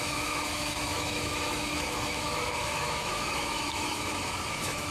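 Factory machinery running steadily: a constant mechanical hum with a steady tone held through it.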